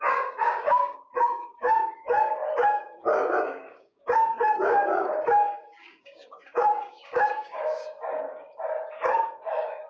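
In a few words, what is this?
dogs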